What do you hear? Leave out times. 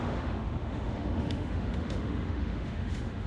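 A car passing on the road.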